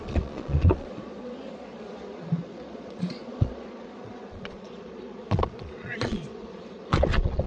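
Honey bees buzzing steadily around an open hive, with several knocks and clunks of hive frames and boxes being handled; the loudest come about a second in and near the end.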